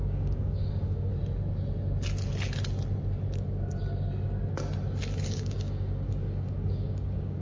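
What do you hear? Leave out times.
Plastic piping bag crinkling in three short bursts as it is squeezed to pipe choux dough.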